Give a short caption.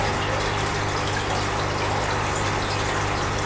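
Aquarium filter pump running steadily: a constant rush of moving water over a low electrical hum.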